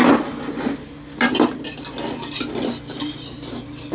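A wire whisk and dishes clinking against a ceramic mixing bowl of beaten egg: a few sharp knocks in the first second and a half, then lighter, irregular rattling of the whisk in the bowl.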